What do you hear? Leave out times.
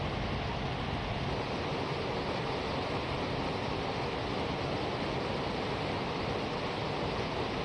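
River rapids rushing steadily, a loud even wash of whitewater.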